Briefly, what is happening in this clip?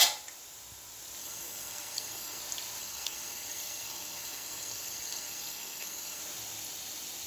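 Onion pakodi deep-frying in hot oil, a steady sizzle.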